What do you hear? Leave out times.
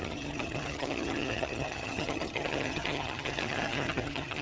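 Mountain bike ridden fast over a rough trail: the chain and frame rattle and the tyres knock over rocks, over a steady low rumble of wind on the microphone.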